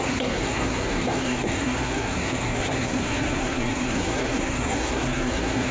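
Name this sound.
frying pan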